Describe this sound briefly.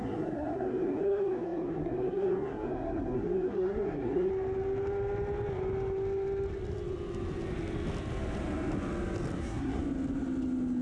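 Kawasaki racing motorcycle engine heard from on board.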